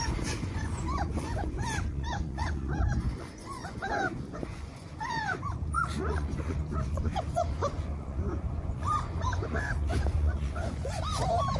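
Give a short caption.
A litter of Labrador retriever puppies whimpering and squeaking.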